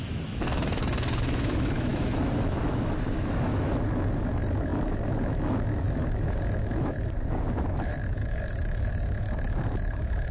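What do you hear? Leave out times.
Wind rumbling on a handlebar-mounted camera's microphone as the bicycle rides along.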